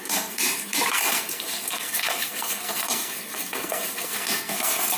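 Wire whisk beating a thick gram-flour and semolina batter in a bowl, the wires tapping and clicking against the bowl's side a few times a second over a wet stirring sound.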